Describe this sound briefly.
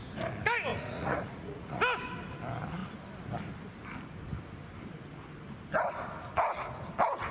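A young Belgian Malinois barking at a decoy in a bite suit while guarding him in protection work.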